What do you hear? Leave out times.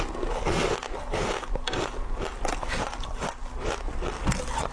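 Foam ice being bitten and chewed: a dense run of crisp crunching and crackling bites.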